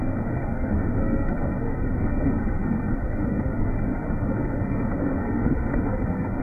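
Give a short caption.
Shallow stream rushing steadily over stones and riffles.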